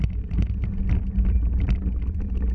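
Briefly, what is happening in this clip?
Honda scooter riding along.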